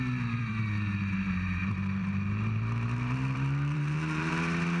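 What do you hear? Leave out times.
190cc pit bike's single-cylinder four-stroke engine at racing revs, heard close up from on board.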